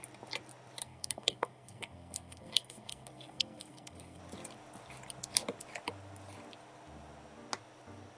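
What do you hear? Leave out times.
A spatula folding thick chocolate cream-cheese batter in a glass bowl.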